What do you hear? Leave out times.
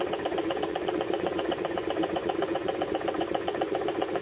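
Nexus Stirling engine with a foam displacer running steadily: a fast, even mechanical clatter from its crank and linkage, getting gradually a little quieter.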